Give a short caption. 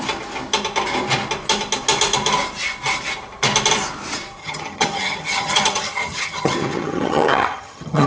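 Slotted spatula scraping and rubbing across the bottom of a nonstick frying pan in irregular strokes, spreading a melting pat of butter.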